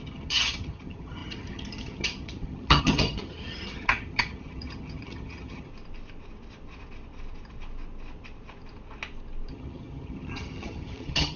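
Metal clicks and clinks of a long-handled socket wrench on a 12 mm detent-spring bolt in a Honda K-series transmission case, as the bolt is broken loose and then turned out by hand. The loudest clinks come at the very start, about three seconds in, and again near the end, with quieter ticks between.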